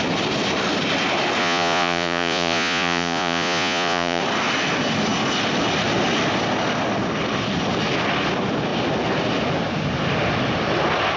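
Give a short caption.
Jet airliner's engines running at high power.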